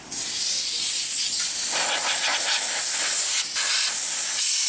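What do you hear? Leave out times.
Compressed-air hose blowing dust out of an open desktop computer case: a loud, continuous hiss with a few brief breaks.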